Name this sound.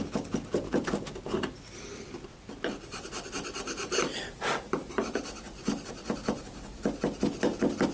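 sandpaper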